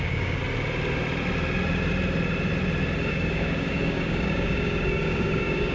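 Suzuki V-Strom 1000's V-twin engine running steadily while riding a dirt road.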